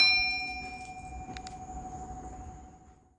Sound effects > Objects / House appliances
METLImpt-Samsung Galaxy Smartphone, CU Sign, Hit Nicholas Judy TDC
A metal sign being hit.
Phone-recording, hit, sign, metal